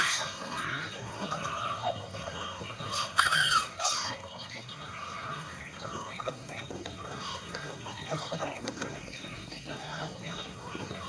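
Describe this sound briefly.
Mixed flock of farm ducks and chickens calling all at once, with a few louder calls standing out above the din.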